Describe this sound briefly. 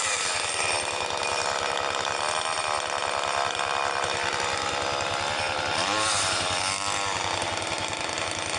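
Two-stroke chainsaw running, its engine pitch rising and falling again and again as the throttle is worked.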